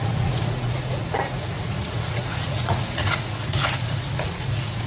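A black spatula stirring vegetables in simmering broth in a non-stick wok, knocking and scraping against the pan in half a dozen sharp clacks over the last few seconds, over a steady sizzle and low hum.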